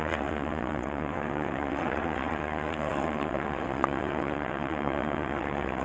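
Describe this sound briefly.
A fishing boat's engine running steadily with a low, even hum.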